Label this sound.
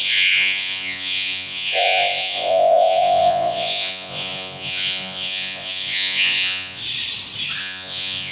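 budgie chicks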